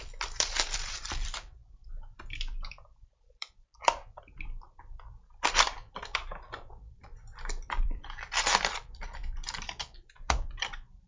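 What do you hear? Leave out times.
A hobby box of trading cards being opened and unpacked by hand: cardboard and wrapping rustling, foil card packs crinkling and clicking as they are pulled out and stacked, in short irregular bursts.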